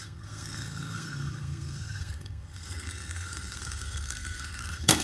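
Plastic toy monster truck's gear motor whirring and ratcheting as it is pushed along and then rolls on its own. About five seconds in there is one loud, sharp clatter.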